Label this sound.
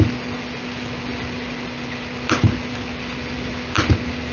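computer mouse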